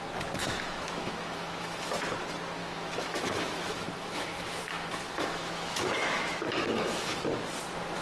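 Irregular wooden knocks and taps from ribs and planking being worked into a birchbark canoe hull, with a louder cluster of knocks about six to seven seconds in.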